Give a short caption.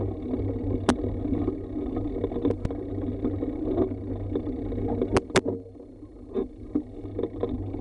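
A bicycle with a WeeHoo trailer bike riding over gravel: a steady low rumble of road and wind noise, with scattered sharp clicks and knocks from the bikes and the camera mount rattling over the bumps.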